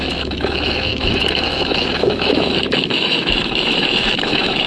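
Underwater sound picked up by a submerged camera: muffled water noise with a steady high-pitched whine and scattered faint clicks, a low rumble fading out about halfway through.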